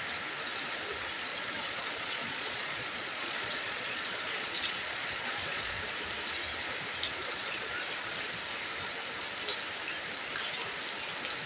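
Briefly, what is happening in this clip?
Rain falling steadily: a faint, even hiss with scattered sharp ticks of single drops landing close by.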